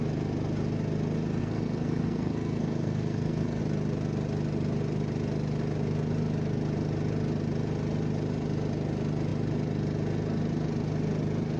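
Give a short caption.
A peque-peque boat's small single-cylinder long-tail engine runs at a steady, unchanging speed and pitch while the boat travels upriver or downriver.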